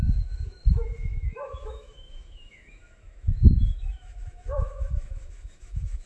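A dog barking a few short times in an open outdoor setting, with thin high bird chirps in the first half. Low rumbling buffets on the microphone come and go throughout, the loudest a little past halfway.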